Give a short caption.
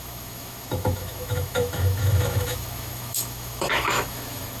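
Small hand-tool sounds at a fly-tying vise.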